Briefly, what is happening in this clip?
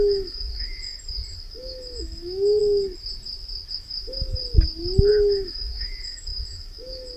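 Black-naped fruit dove's low cooing call of two short hooked notes.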